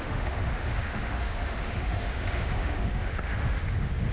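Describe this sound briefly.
Wind buffeting the microphone, a steady, rough rumble with no breaks.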